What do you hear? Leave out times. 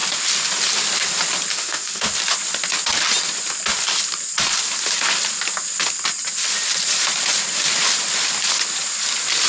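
A blade chopping into banana plant stalks and leaves: a long run of irregular sharp cuts and crunches, mixed with the rustle of dry banana leaves. A steady high insect buzz runs underneath.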